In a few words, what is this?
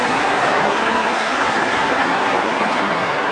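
traffic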